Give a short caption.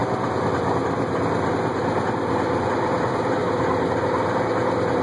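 1955 International R120 pickup's engine idling steadily, warming up after a cold start.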